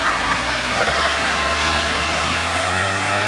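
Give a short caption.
Military utility vehicles towing field guns driving past in procession, their engines running.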